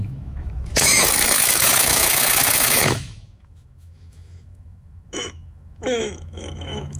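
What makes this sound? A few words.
power tool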